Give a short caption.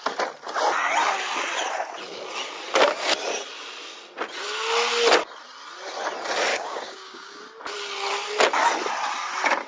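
Traxxas short-course RC truck's motor revving up and down in repeated rising and falling glides, over gravelly crunching of tyres on dirt and sharp knocks as it lands from jumps.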